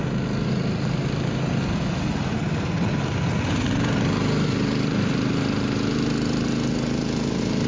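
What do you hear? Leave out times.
Motorized snow tug (motosobaka) engine running under load while towing a sled through snow. Its pitch rises and falls with speed.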